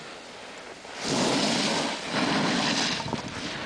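Board or ski edges carving across groomed snow, a rushing scrape that swells twice, about a second in and again near the three-second mark, with wind on the microphone.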